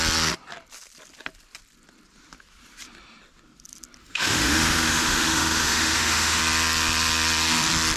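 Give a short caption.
A handheld electric power tool run in three bursts. Each run spins up quickly to a steady pitch, holds it, and cuts off. Faint scrapes and knocks fill the pauses between runs.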